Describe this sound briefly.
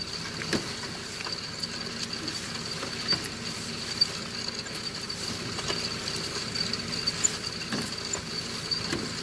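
A steady engine hum with occasional short knocks.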